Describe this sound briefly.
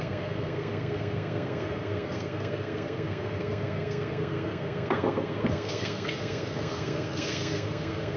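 Kitchen handling: a metal cooking pot and dishes knocking and clattering on the counter, over a steady low hum.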